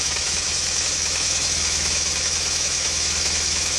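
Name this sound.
motorcycle engine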